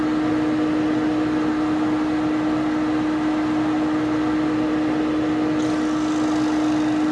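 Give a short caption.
Drill press motor running steadily with a strong hum.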